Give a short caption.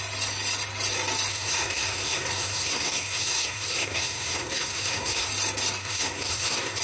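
A turning gouge cutting a spinning wooden spindle on a small wood lathe: a steady scraping as shavings peel off, over the lathe motor's low hum.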